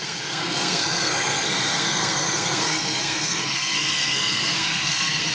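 Brazing torch burning with a steady, loud hiss as its flame heats a copper line; the hiss builds up about half a second in.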